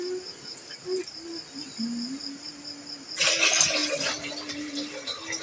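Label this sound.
pouring water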